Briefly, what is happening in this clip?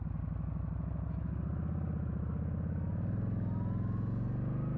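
Motorcycle engine running under way.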